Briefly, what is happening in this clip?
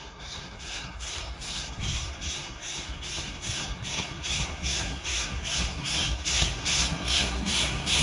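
Steam locomotive approaching and passing at speed.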